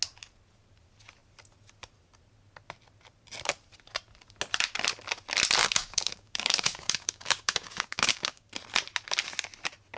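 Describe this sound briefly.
A metallized anti-static plastic bag crinkling as it is handled and opened.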